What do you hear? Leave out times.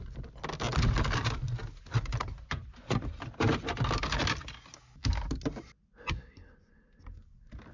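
Locking pliers wrenching at the divider bar in a BMW E36 dash opening to break it out: a run of clicks, creaks and knocks as the bar is twisted.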